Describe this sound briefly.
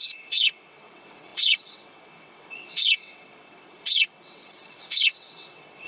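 Sparrows chirping.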